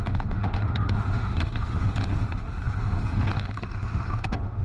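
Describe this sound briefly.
Mountain bike ridden fast down a rough dirt track, heard from a camera on the bike or rider: a loud, steady rumble of wind and tyre noise with constant rattling clicks and knocks from the bumps.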